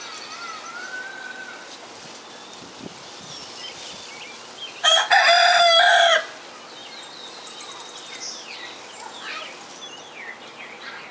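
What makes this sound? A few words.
rooster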